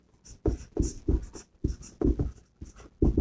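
Marker pen writing on a whiteboard: a run of short, irregular strokes as words are written out.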